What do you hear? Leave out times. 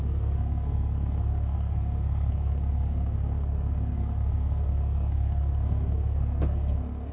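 Dump truck engine idling with a steady low hum, heard from inside the cab.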